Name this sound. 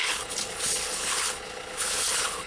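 trowel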